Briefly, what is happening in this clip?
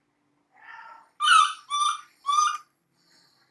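Baby macaque giving short, high-pitched squeaky calls, about seven in all, some in quick runs of two or three. A brief burst of noise comes just before the first call.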